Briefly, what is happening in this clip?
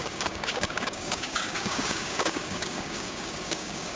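Yakisoba noodles frying in a hot frying pan, a steady sizzle full of small crackles and pops.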